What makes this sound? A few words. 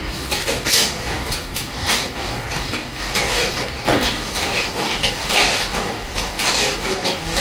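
clatter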